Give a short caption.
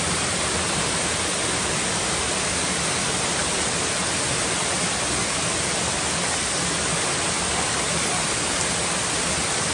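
Rushing water of a stream, a loud, steady, even rush that starts and stops abruptly.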